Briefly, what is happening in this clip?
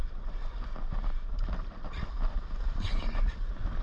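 Wind buffeting the microphone with a steady low rumble, over the rush and splash of sea water around a stand-up paddleboard crossing waves.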